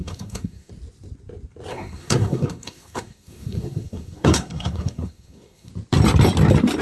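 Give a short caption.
Metal latch clips on a Schreder Altra street-light fitting being snapped open and its clear ribbed plastic cover lifted off: a run of clicks and knocks.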